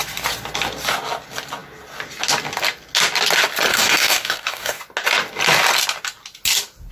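Crinkling of a stand-up tool-kit pouch being handled and opened by hand, in several short bursts of crackle, with a sharp click near the end.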